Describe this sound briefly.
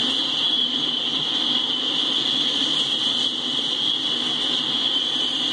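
Freight train tank cars rolling past on the rails, a steady rumble with a continuous high-pitched ringing tone over it.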